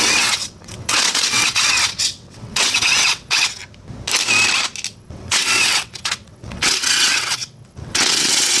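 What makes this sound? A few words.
cordless driver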